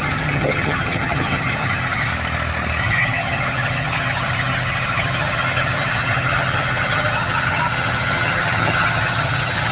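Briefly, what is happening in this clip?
Engines of small homemade mini tractors running steadily as they pull ploughs through stubble.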